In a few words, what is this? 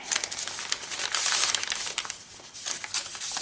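paper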